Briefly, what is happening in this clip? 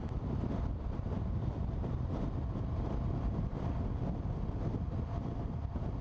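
Steady wind rush on a helmet-mounted camera's microphone as a motorcycle rides at road speed, with the bike's engine running underneath.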